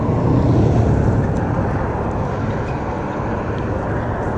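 Steady rushing noise of road traffic going by on the highway bridge.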